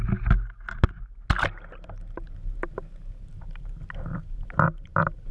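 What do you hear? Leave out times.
Small waves lap at a plastic kayak hull while a fish is fought on rod and reel.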